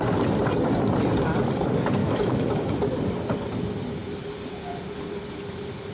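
Small steam locomotive rolling slowly over the track, its running gear clanking and rattling, fading as it moves away. A faint steady hum is heard from about halfway through.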